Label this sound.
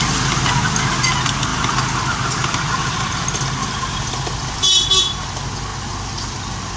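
miniature locomotive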